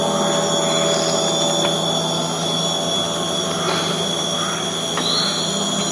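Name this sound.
insects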